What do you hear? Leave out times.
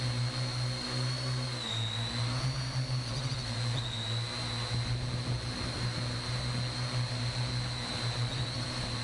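Parrot AR.Drone quadcopter's electric motors and propellers buzzing steadily in flight, picked up close by the camera mounted under the drone.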